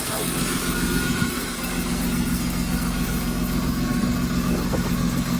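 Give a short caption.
BMW E34 525i's inline-six engine starting.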